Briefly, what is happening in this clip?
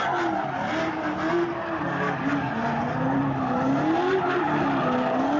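Restomodded 1967 Ford Mustang Fastback's 393 Windsor stroker V8.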